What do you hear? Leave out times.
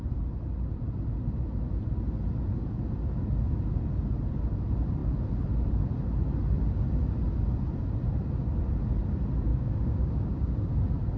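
Car driving along.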